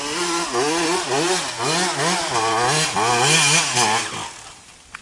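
Dirt bike engine revving up and down under load as it climbs a steep slope, the revs rising and falling about twice a second, then fading away about four seconds in.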